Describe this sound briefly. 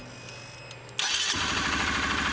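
A couple of small clicks.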